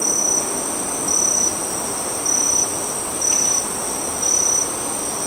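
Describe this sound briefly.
Forest insects calling.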